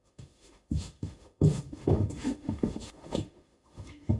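Yeast dough being mixed and kneaded by hand in a stainless steel bowl, with a silicone spatula scraping the bowl: a run of irregular thuds and scrapes, the loudest about two seconds in.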